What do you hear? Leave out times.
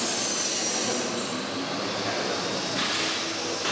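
A loud, steady machine whir with a faint held hum.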